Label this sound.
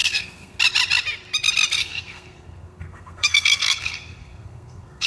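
lapwing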